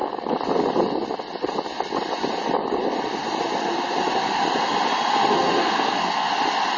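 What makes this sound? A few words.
water spray truck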